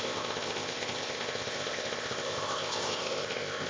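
Small petrol engine of a mini crawler carrier idling steadily with an even, fast firing beat. A single short click sounds about three seconds in.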